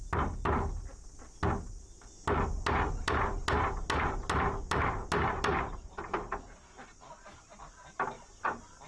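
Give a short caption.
Hammer knocking on bamboo slats.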